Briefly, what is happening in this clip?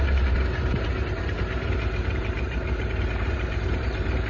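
Small boat's motor running steadily.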